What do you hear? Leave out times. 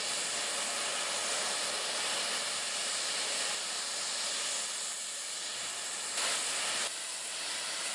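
Steady hiss of steam escaping from the standing Peppercorn A1 Pacific steam locomotive 60163 Tornado.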